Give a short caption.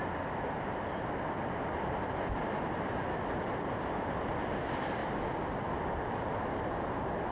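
Ocean surf: waves breaking and washing up a sandy beach, a steady rushing noise with little rise and fall.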